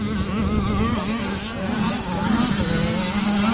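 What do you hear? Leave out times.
65cc two-stroke motocross bikes running hard, their engine note rising and falling quickly as the riders work the throttle.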